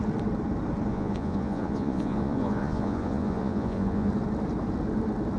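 Boat motor running steadily underway, with a low hum under a constant rush of water and wind.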